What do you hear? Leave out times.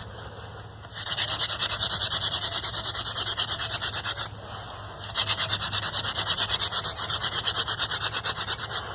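Hand-drill friction fire.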